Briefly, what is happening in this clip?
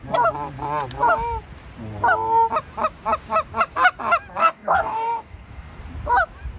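A flock of Canada geese honking, many calls overlapping without a break.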